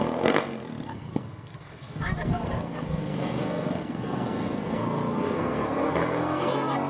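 A motor vehicle engine runs close by from about two seconds in, a steady hum whose pitch creeps up slightly. Short bursts of voices come over it about two seconds in and near the end.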